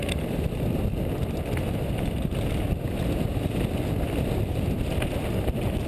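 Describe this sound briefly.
Mountain bike riding down a rocky dirt trail: a steady rumble of tyres over loose stones and wind on the microphone, with sharp knocks and rattles as the bike hits bumps.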